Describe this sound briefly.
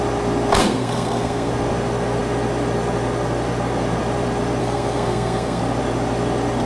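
A 1997 Electrolux 7,500 BTU window air conditioner, built by Sanyo, running with a steady hum.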